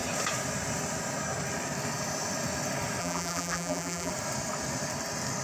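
Steady rushing noise of a gas wok burner under a wok of frying rice, with a couple of faint clicks.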